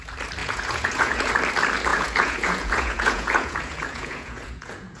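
Audience applauding, a dense patter of many hands clapping that starts right away and tapers off about four and a half seconds in.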